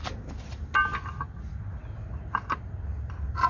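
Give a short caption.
Small metal clicks and clinks as a wire retaining clip is fitted onto a brake-shoe roller and the roller pressed into a new semi-truck brake shoe. A few short high squeaks come among the clicks, over a low rumble.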